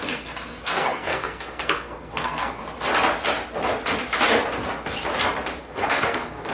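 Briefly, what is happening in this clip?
A large sheet of printed wrap vinyl and its paper backing rustling and crackling as the backing is peeled part-way off and the sheet is handled and pressed against a refrigerator door.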